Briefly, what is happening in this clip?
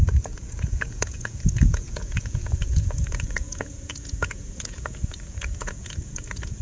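Whole spices (cinnamon, star anise, bay leaf and seeds) sizzling and crackling in hot oil in a large pot, with many small pops throughout.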